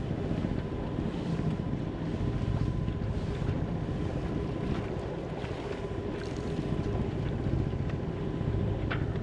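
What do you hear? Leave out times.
Wind buffeting the microphone and water rushing along a small sailboat's hull while it motors under way, with the steady hum of its engine underneath.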